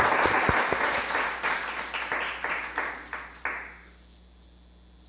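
Applause that fades away about three and a half seconds in.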